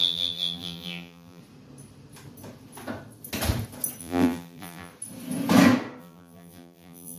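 Dog whining with a high, steady note for about a second at the start, then giving a few short barks in the second half.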